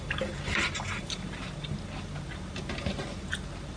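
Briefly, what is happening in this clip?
A kitchen knife taps sharply on a wooden cutting board as green grapes are halved.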